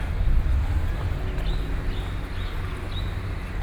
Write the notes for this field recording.
walking in the Street, Construction Sound, Birds sound, Traffic Sound, Environmental sounds, Please turn up the volume, Binaural recordings, Zoom H4n+ Soundman OKM II